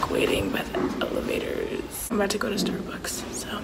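A girl's voice speaking in a hushed, whispered tone, quiet and close to the microphone; only speech.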